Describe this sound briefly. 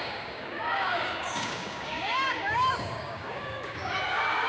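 Volleyball rally in a school gym.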